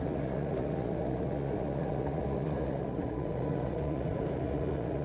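Snowmobile engine running steadily while riding, a constant drone that holds its pitch.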